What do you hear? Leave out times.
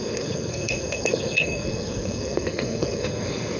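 Gas burner on a gas cylinder running steadily under a pot of water, with metal tongs clinking sharply against the pot and jars several times. Insects buzz high in the background and a bird chirps briefly.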